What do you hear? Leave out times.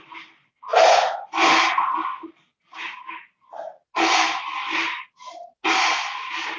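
Ice being scooped from an ice bin into a glass.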